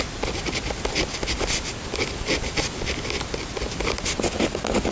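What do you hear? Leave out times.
A 0.5 mm bullet-tip pen writing on paper: a steady run of quick, scratchy pen strokes and taps.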